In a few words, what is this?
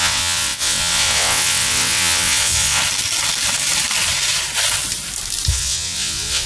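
frying food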